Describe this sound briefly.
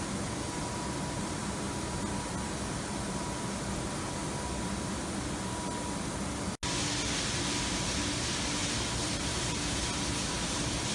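Artificial-turf backing coating line running.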